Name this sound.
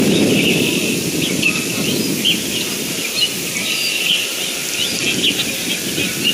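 songbirds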